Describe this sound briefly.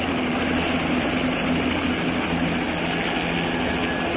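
Bell 206B JetRanger helicopter flying low and close.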